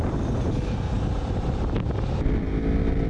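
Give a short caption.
A motorcycle ridden in traffic.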